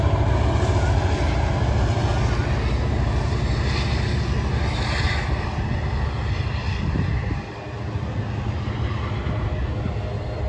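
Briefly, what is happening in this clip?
Diesel freight train passing close by.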